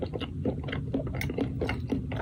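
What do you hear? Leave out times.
Close-miked chewing and biting of roasted food, with many small sharp clicks throughout.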